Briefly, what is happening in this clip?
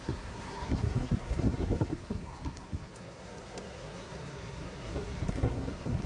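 Steady rain and wind outdoors, with several heavy gusts buffeting the microphone.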